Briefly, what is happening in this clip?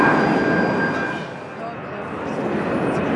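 Jet airliner engines at take-off power. First a Bombardier CS100's turbofans, a roar with a steady high whine, climbing out.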